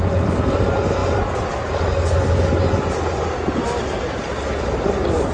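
Caterpillar crawler bulldozer's diesel engine running with a steady low rumble, which weakens after about three seconds.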